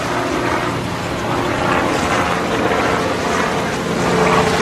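Motorboat engine running steadily as a boat passes, a low drone over a hiss of water, getting a little louder near the end.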